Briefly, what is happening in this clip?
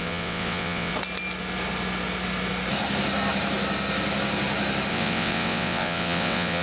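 Fire engine's diesel engine and pump running steadily at a fire scene.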